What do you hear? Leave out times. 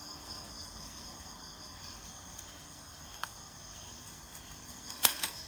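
Night insects chirping.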